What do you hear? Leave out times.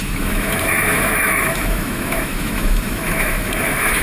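Wind rumbling on the camera's microphone, with patches of soft hiss coming and going.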